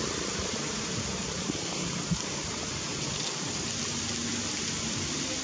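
Steady outdoor background hiss, with two light clicks a little over one and a half seconds in and just under two and a half seconds in.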